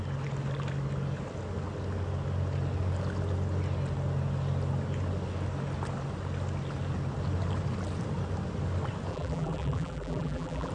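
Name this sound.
ship engine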